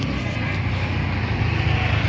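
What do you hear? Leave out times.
A motor vehicle's engine running steadily with a low, even hum, with a few faint light clicks over it.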